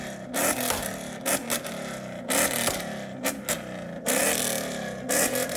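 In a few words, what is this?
car engine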